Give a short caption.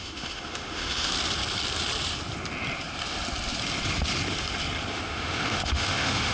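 Skis hissing and scraping over packed piste snow on a downhill run, with wind rushing over the microphone and several low thuds of wind buffeting scattered through.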